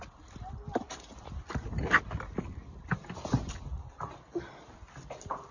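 Pony hooves knocking irregularly on a concrete walkway, mixed with footsteps and low thuds.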